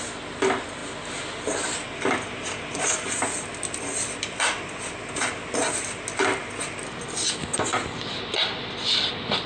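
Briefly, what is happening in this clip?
A steel slotted spoon stirring and scraping granulated sugar around a small saucepan.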